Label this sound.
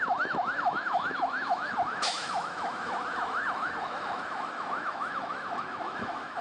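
siren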